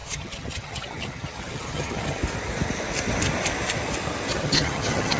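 Wind buffeting the microphone at the shoreline, a steady low rumble with gusty swells, over a faint wash of surf and scattered small clicks.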